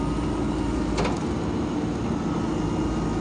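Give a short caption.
JCB backhoe loader's diesel engine running steadily under hydraulic load as the rear bucket digs and drags through brush, with scattered sharp knocks from the bucket and arm working.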